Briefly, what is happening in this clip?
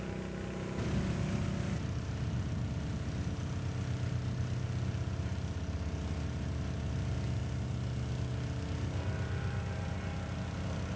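Small gasoline engine of a pressure washer running steadily, with the hiss of its high-pressure water spray hitting the riveted steel side of a locomotive tender. The sound shifts abruptly in level a few times.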